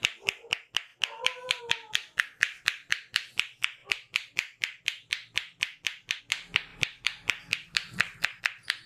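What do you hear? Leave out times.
Head-massage percussion: the barber's hands slapping the client's head in a fast, steady run of sharp, clap-like strokes.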